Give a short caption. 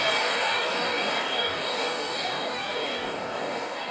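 An Antonov An-72's two D-36 turbofans running with a high, steady whine.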